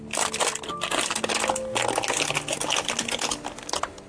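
Clear plastic packaging bags crinkling and crackling irregularly as a small remote control and its cable are handled in them.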